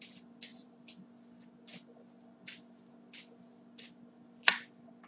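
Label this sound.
clicks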